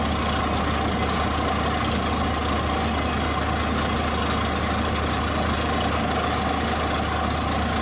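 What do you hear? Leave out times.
Truck-mounted borewell drilling rig running steadily as it drills, with a loud, unbroken engine hum while rock dust and cuttings blow out of the hole.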